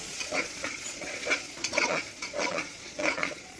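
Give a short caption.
A steel ladle stirring soaked dried peas into frying onion-tomato masala in a metal pressure cooker pot, with repeated scrapes and knocks against the pot over a steady sizzle.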